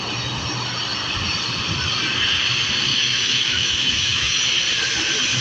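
Turboprop airliner's engines at takeoff power during the takeoff run, a steady rushing noise that grows louder about halfway through.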